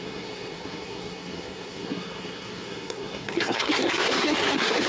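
Water lapping quietly, then about three and a half seconds in a hooked northern pike thrashes at the surface, a loud burst of splashing that runs to the end.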